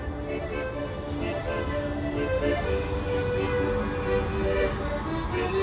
Altstadt, Bremen, Deutschland - bremen, in front of st.petri dom
At he square in front of the St. petri Dom. The sound of an accordeon player who sits in front of the cathedral stairways. In the distance the sound of metal pipes handled by construction workers on the market place.
soundmap d - social ambiences and topographic field recordings